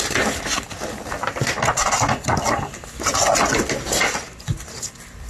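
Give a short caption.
Paper and thin card rustling and crackling as an activity booklet and a card stencil are handled, in irregular soft taps and crinkles.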